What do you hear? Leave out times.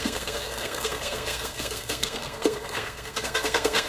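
Shaving brush being worked over a soaped face to build lather: a quiet, rapid wet swishing of the bristles in the shaving soap.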